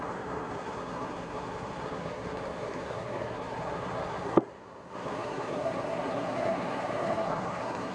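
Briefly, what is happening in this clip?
Wood-Mizer portable band sawmill running steadily under load as its band blade cuts through an apple log.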